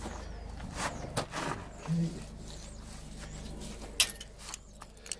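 Scattered metal clicks and clinks of a steel trailer hitch lock being handled on the coupling as its holes are lined up for the padlock, with the sharpest click about four seconds in.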